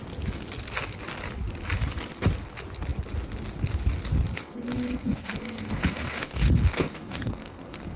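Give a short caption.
Plastic packaging crinkling and rustling as hands open a courier poly mailer and handle a suit in its clear plastic wrapper, with a few dull thumps of handling.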